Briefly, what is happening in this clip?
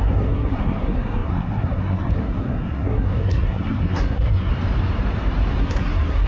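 City street ambience: a steady rumble of road traffic.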